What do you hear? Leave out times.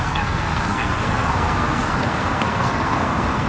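Steady outdoor wind noise over open water, with a few faint, short distant bird calls, such as waterfowl, now and then.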